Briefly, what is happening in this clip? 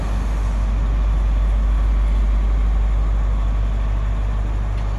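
Deep, steady diesel engine rumble from a train at the station, swelling and easing in level.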